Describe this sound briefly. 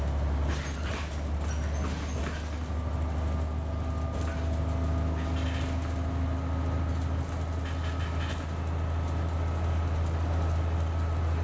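Interior sound of an Alexander Dennis Enviro400 double-decker bus on the E40D chassis under way.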